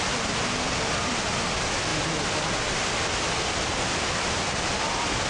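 A tall waterfall's falling water rushing in a steady, even hiss.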